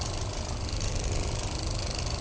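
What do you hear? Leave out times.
Motorised butterfly cat toy running, its small motor and gears making a steady fine rattling whir.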